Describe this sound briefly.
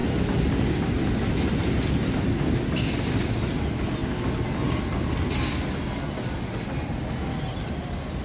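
R62A subway train rolling in along an elevated steel structure.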